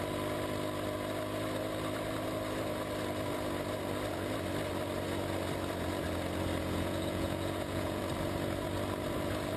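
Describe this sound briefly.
A junior sprint car's engine running flat out on a dirt oval, heard from on board the car.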